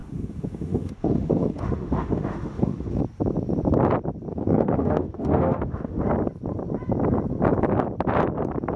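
Wind buffeting the microphone in uneven gusts, with sharp clicks of a horse's hooves and a person's footfalls on frozen ground, more of them in the second half as the horse trots on the lead.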